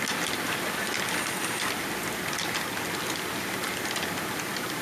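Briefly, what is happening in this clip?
HO scale model steam locomotive and hopper train running past on the layout.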